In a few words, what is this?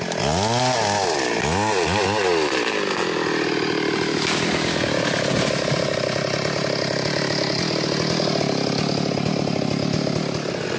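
chainsaw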